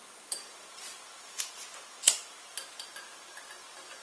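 Several sharp, irregular clicks and ticks while a lighter flame is held to a Campingaz gas lamp's mantle and its gas valve is eased open to light it; one click about two seconds in is the loudest.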